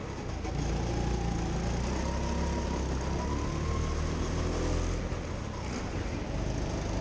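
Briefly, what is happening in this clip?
Go-kart engine at racing speed, heard onboard. Its pitch rises on each straight and drops into each corner, over and over through a lap, with short dips in loudness under braking.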